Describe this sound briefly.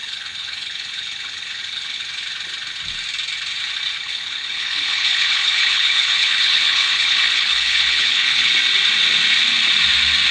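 Hornby Sentinel model diesel shunter with a LokSound 5 sound decoder running with its wagons: a steady mechanical whirring hiss.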